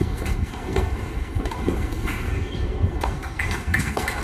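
Tennis ball being bounced on a clay court by the server before a serve: a few short, dull knocks spaced unevenly, the loudest near the end, over a low steady rumble.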